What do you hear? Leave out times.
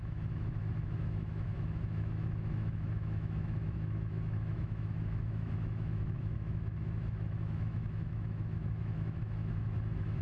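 Vehicle engine running steadily at a constant speed: an unbroken low hum with road or running noise over it.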